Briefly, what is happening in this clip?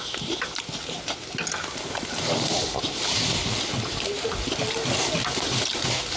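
Close-up eating sounds: chewing and lip-smacking on mouthfuls of egg fried rice, with wooden spoons clicking and scraping against a large wok.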